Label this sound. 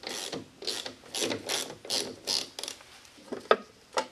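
ratchet wrench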